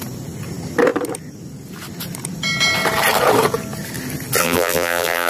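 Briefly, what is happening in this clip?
Hand scrubbing and swishing a muddy toy car in a tub of water.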